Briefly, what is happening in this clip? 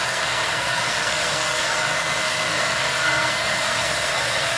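New Holland T7.290 tractor working under load while drilling with a Horsch Serto 12 SC seed drill.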